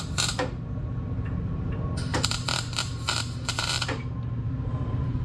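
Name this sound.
welder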